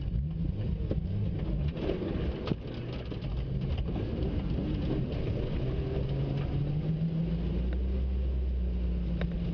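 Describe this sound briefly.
Jeep Cherokee XJ engine revving up and down.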